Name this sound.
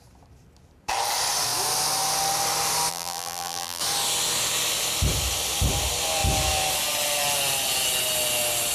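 angle grinder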